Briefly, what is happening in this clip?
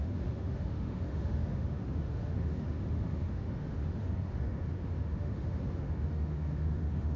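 Steady low rumble of a car's tyres and engine heard from inside the cabin while cruising on a highway.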